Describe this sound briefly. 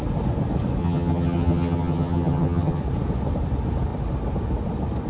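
Steady low rumble of road and tyre noise heard inside a car's cabin while cruising at freeway speed.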